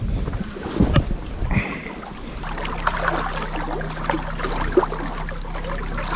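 Small waves lapping and trickling among the shoreline rocks of a lake, with one sharp knock about half a second in.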